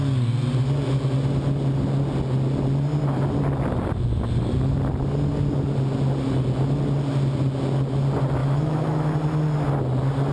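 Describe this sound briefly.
Parrot AR.Drone quadcopter's electric motors and propellers running in flight, heard up close from the onboard camera: a steady buzzing hum whose pitch shifts slightly as the drone manoeuvres, with a couple of brief rushes of air noise.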